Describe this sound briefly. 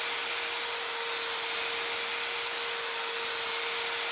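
Sliding mitre saw running steadily with a constant whine while its blade nibbles a series of shallow kerfs into hardwood to cut out a recess.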